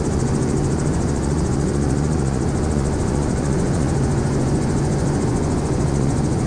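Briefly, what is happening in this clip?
Light helicopter in cruise flight, heard from inside the cockpit: a steady, loud drone of engine and rotor with a strong low hum, unchanging throughout.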